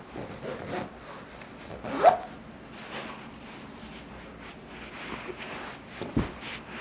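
Zipper on a sherpa fleece cushion cover being pulled shut, with one short, loud zip about one and a half seconds in, amid hands rubbing and patting the fleece. A soft thud near the end as the cushion is handled.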